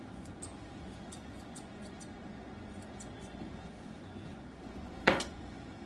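Grooming shears snipping through a Maltese's leg coat: a run of light, crisp snips at irregular intervals. About four and a half seconds in there is a single much louder knock.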